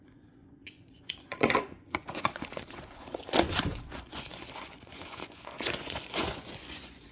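Clear plastic shrink wrap on a trading-card box being torn and peeled off, crinkling in irregular bursts that start about one and a half seconds in.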